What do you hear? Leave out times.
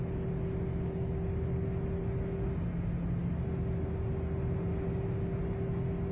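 Ford Mondeo's 2.4-litre engine running hard at about 5,000–5,500 rpm near top speed, heard from inside the cabin. The engine note holds steady and creeps up slowly as the car gains speed past 200 km/h, under loud wind and road noise.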